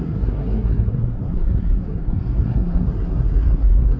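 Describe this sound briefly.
1997 Pontiac Firebird driving under way, its engine running steadily with road and wind noise, on a freshly rebuilt transmission that is slow to shift up into third gear.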